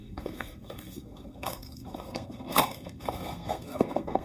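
Cardboard earbud retail box being pried and torn open by hand: scattered crinkling, scraping and small tearing noises, with one louder, sharper rip nearly three seconds in.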